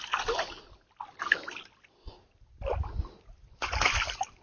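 Water splashing and sloshing as a mesh net bag full of freshly caught fish is dunked and swished in shallow lake water, in about four separate splashes.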